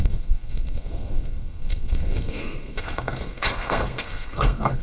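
Metal clicks and scrapes from the demolition hammer's metal tube being twisted and worked off the piston it was stuck on, with a few sharp knocks, the loudest about one and a half seconds in and between three and four and a half seconds in.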